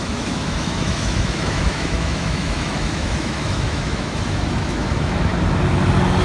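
Steady city road traffic noise. A vehicle engine grows louder over the last few seconds, loudest about a second before the end.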